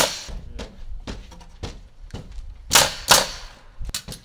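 Framing nail gun firing into lumber: a sharp shot at the start, two more close together about three seconds in, and a couple more after four seconds, with lighter knocks of wood work between.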